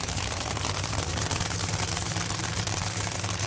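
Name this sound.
drag racing engine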